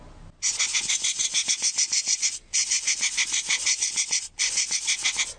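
Rubber hand air blower squeezed rapidly at a camera lens's rear optics: quick runs of hissing air puffs, several a second, in three bursts with short pauses, blowing dust out of the lens.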